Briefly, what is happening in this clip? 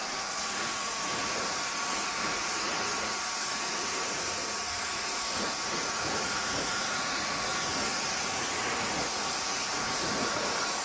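Pressure washer jet spraying water onto a muddy tractor's wheel and steel frame: a steady hiss, with a faint steady whine underneath.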